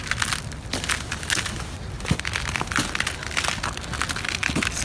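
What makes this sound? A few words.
stream; footsteps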